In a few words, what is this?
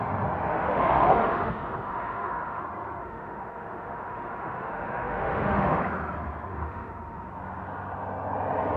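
car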